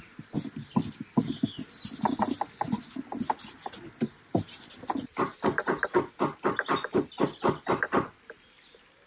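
Hammer tapping wooden dowel plugs into old screw holes in an antique chair's wooden rail: a rapid run of light knocks, about four or five a second at their loudest, that stops about eight seconds in.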